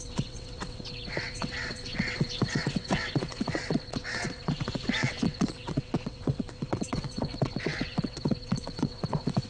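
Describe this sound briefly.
Horses' hooves clattering over stony ground in quick, dense runs.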